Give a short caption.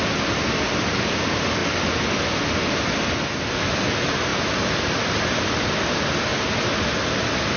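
Steady rushing of flowing stream water.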